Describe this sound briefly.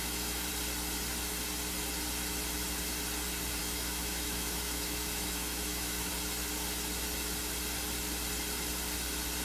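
Steady electrical hum and hiss with no voice, unchanging throughout. The recording feed has lost the reading, which goes on in the room but is not picked up.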